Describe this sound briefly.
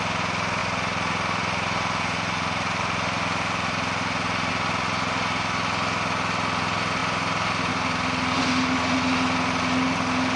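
An engine running steadily.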